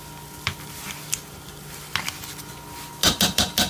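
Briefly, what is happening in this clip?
A kitchen utensil tapping against the inside of a slow cooker's insert as butter is worked into the pot: a few faint single clicks.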